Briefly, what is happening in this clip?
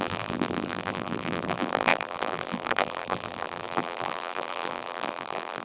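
River water rushing over shallow riffles past a wooden raft, a steady even rush with a few short sharp clicks scattered through it.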